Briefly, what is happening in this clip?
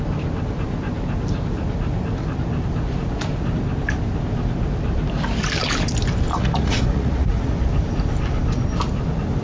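Wire fox terrier panting steadily, open-mouthed, in the heat.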